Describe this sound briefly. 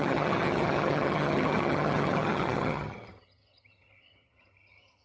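Birds chirping in short calls.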